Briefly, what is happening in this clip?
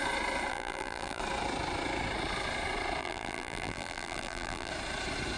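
Air ambulance helicopter taking off.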